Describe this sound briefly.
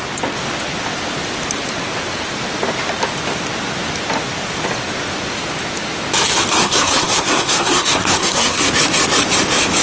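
Pacific saury sizzling on a wire grill over charcoal, a steady hiss with small crackles.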